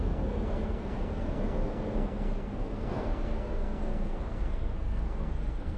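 Busy city street traffic: a steady low rumble of road vehicles, including double-decker buses and a lorry in the road alongside.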